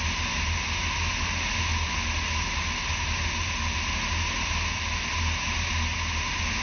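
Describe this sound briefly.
Sonex light aircraft's engine and propeller droning steadily in flight, heard from a camera under the wing with wind rushing over its microphone.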